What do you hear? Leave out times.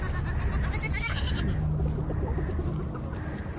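Pygmy goats bleating a few times as the herd trots along, over a steady low rumble.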